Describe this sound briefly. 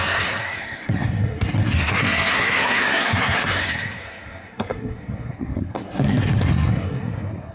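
Fireworks display.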